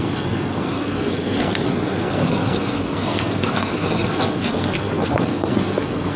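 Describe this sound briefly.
A cloth wiping a whiteboard in repeated rubbing strokes, with a few light clicks.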